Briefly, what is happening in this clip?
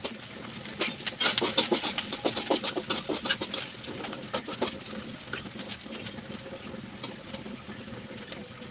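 Vegetables sizzling in hot oil in an aluminium karahi, with a metal spatula scraping and clicking against the pan as they are stirred.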